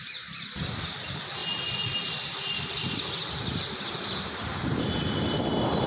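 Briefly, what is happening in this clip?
Urban road traffic: motorcycles and cars running past, with short horn toots several times.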